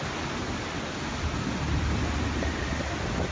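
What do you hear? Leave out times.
Fast-flowing floodwater rushing and churning in rapids, a steady noise of water.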